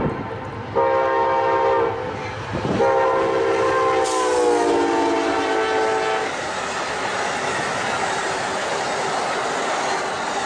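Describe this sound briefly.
Locomotive air horn sounding a chord of several notes in a string of long blasts with short breaks.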